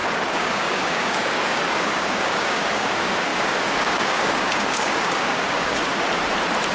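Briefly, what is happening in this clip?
Steady rushing of a mountain valley stream flowing over rocks, with scattered light clicks and clinks of tent poles and camping gear being handled.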